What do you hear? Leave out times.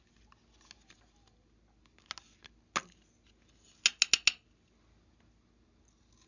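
Small plastic and glass containers handled close to the microphone: sharp clicks and taps.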